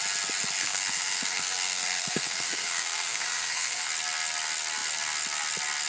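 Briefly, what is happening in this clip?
Hope Pro 2 Evo rear hub's freehub pawls clicking in a loud, fast ratchet buzz as the rear wheel spins freely backwards against the pawls.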